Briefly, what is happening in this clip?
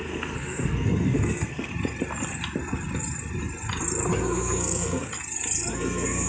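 Motorcycle engine running while riding over a rough, bumpy dirt track, with rattles and knocks from the bumps.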